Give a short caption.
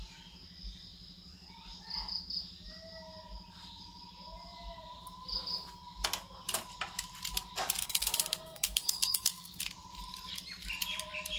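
Crickets chirping at uneven intervals along with other repeated short animal calls in the background.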